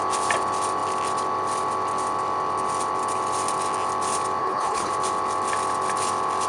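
A steady hum of several pitches from equipment running in the room, with faint scattered rustles and clicks of gloved hands fastening plastic cable ties around a silicone rubber sheet on a stainless-steel holder.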